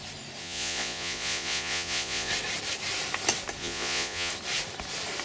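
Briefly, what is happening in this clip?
A dry cloth rubbing over the leather of a Rolls-Royce Silver Spirit II seat, working in leather protection cream: a hissing swish of uneven strokes.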